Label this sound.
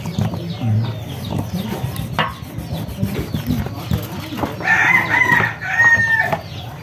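rooster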